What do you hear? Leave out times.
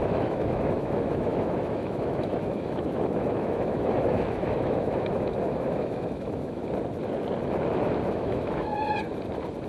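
Mountain bike rolling fast down a dirt and gravel trail.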